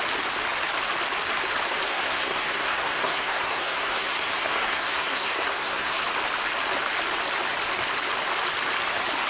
Soundscapes > Nature
Small stream close-up
Small stream flowing on the island of Ikaria, Greece. Calming and relaxing.
babbling, brook, calming, flowing, relaxing, stream